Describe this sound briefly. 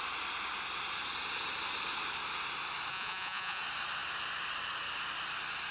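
Pressure washer spraying through a flat fan nozzle onto concrete: a loud, steady hiss of the high-pressure water jet blasting the surface.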